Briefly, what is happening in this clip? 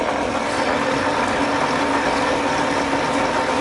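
Electric motor of an RCBS case prep station running steadily, spinning its case-prep tools while .308 Winchester brass cases are held to them for primer pocket uniforming and mouth chamfering.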